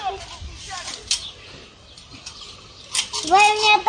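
A child's voice, faint at first, with a few short knocks in the first second or so; near the end a child starts a long, sung-out note.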